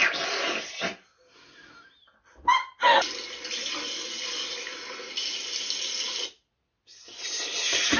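A steady rushing hiss like water running from a tap, lasting about three seconds, with a short chirp just before it and a wavering squeaky noise near the end.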